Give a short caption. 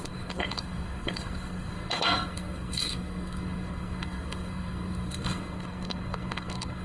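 Kitchen handling sounds: a rolling pin and utensils tapping and clicking on a stone rolling board.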